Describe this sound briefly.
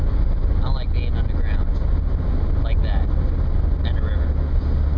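Steady low rumble of road and engine noise inside the cabin of a car driving at speed.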